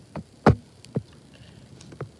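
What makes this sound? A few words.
clicks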